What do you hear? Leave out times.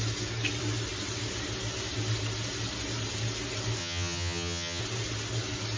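Water running from a sink tap in a steady rush that starts and stops abruptly.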